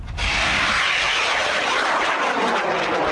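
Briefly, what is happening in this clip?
Model rocket motor firing at liftoff.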